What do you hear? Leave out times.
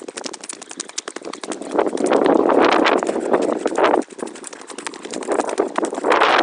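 A hiker's footsteps crunching up a rocky, gravelly mountain trail, one step after another.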